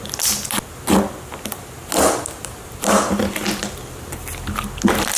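Red clear slime being squeezed and stretched by hand, giving a string of sharp, wet clicks and pops spaced unevenly, with a few quieter stretchy crackles in between and a quick cluster of clicks near the end.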